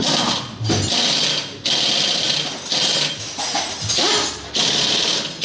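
Pneumatic impact wrench hammering on a car wheel's lug nuts in a string of short bursts, about one a second, each under a second long, as the nuts are run down and tightened on the refitted wheel.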